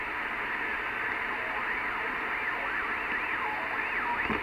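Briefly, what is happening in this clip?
Midland 79-893 CB radio receiving on channel 38 lower sideband: a steady hiss with a faint whine that wavers up and down in pitch.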